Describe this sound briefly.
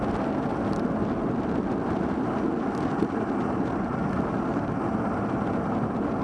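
Steady rush of wind and road noise on the microphone of a handlebar-mounted Cycliq Fly 12 camera while the bicycle rolls along, with a few brief clicks and knocks later on.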